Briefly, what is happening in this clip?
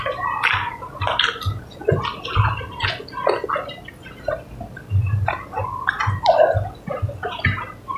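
Close, wet chewing and lip-smacking of two people eating chicken and rice with their hands: a steady run of short wet smacks and clicks.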